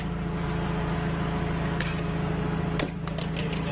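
Forklift engine running steadily while it holds a side-by-side up on its forks, with two sharp knocks about two and three seconds in.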